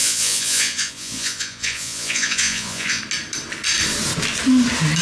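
Hand brayer rolling back and forth through tacky ink on a plastic printing plate, a run of sticky, hissing strokes.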